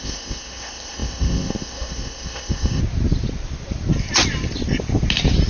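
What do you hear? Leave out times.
Compound bow with a self-loading arrow magazine shooting.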